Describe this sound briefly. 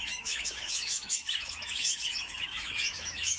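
Parrots chirping and twittering without pause, a dense run of short, high calls.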